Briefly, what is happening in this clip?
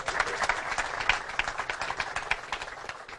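Audience applauding.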